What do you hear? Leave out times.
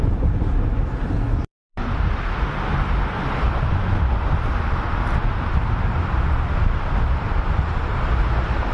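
Car interior road and engine noise while driving, a steady low rumble.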